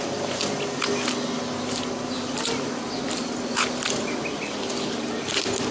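Footsteps of platform wedge-heeled ankle boots, first on asphalt, then onto gravel: sharp, uneven heel strikes about once a second, with a quick cluster near the end. A steady low hum runs underneath.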